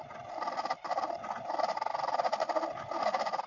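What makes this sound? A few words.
lathe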